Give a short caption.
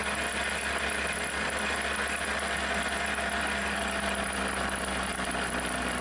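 Jensen No. 5 toy steam engine running steadily, driving a Pericaud toy workshop's overhead line shafts, pulleys and belts.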